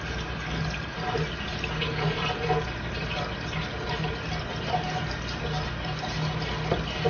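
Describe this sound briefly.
Reef aquarium water gurgling and bubbling steadily, with many small pops and splashes, over a faint low hum.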